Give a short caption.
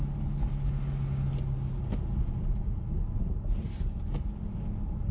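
2013 Camaro SS 1LE's V8 engine heard from inside the cabin, running at low speed with its note falling and rising as the throttle is worked around the course, over tyre noise on wet pavement.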